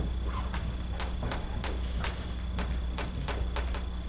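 Chalk clicking and tapping against a blackboard while drawing: a string of short, sharp clicks, about two to three a second, over a steady low room hum.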